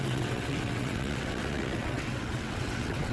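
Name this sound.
car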